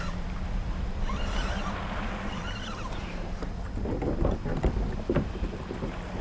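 Open-water background on a fishing kayak: water slapping the hull and wind on the microphone over a steady low hum, with a handful of sharp knocks and clicks from about four to five and a half seconds in as the angler works a spinning reel against a hooked fish.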